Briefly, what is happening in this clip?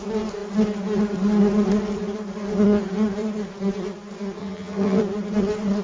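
Honeybees buzzing: a steady, droning wing hum that wavers in pitch and swells and fades in loudness.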